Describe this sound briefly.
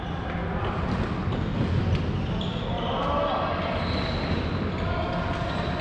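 Floorball play in a sports hall: plastic sticks clicking against the ball and each other in many short knocks, with players' voices calling out, all echoing in the hall.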